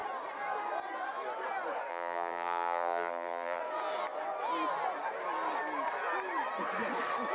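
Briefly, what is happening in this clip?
Crowd of spectators at a track race, many voices talking and calling out at once, overlapping throughout.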